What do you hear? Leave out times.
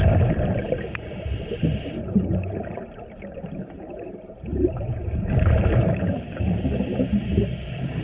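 Underwater recording of a scuba diver breathing through a regulator.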